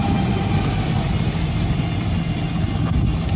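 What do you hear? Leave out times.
McNeilus rear-loader garbage truck's CNG engine running.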